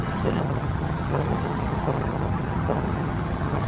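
Road traffic passing close by: motor vehicles' engines making a steady low rumble.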